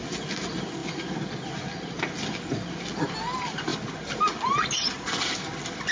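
Baby macaque giving a few short, faint squeaks that arch or rise in pitch, about halfway through and again a little later. Two brief, sharp scratchy noises near the end are louder.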